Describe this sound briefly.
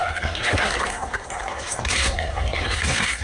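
Washing by hand under a running tap: water splashing and dripping, with irregular small knocks.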